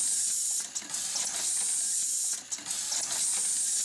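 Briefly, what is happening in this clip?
JAM JN10SD fully automatic wire crimping machine running continuously.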